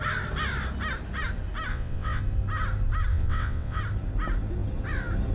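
Crows cawing in a rapid series of short, harsh caws, about three a second, that stop a little after five seconds in.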